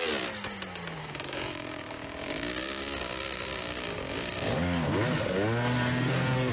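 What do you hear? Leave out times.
Enduro dirt bike engines revving in bursts as the riders try to drive their bikes out of deep mud.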